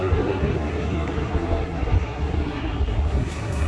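Steady low rumble with a faint hiss above it, background noise with no distinct events.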